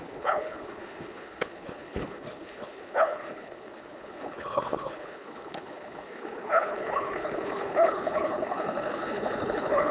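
A dog barking several times, short single barks a few seconds apart, over steady background noise.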